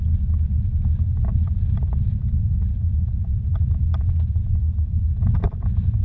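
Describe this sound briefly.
Low rumble of a vehicle driving on a rough dirt road, heard inside the cabin, with scattered knocks and rattles from bumps and gravel.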